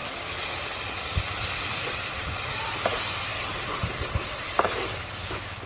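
Shrimp and sauce sizzling in a nonstick pan just after water is poured in, with a wooden spatula stirring and knocking lightly against the pan a few times.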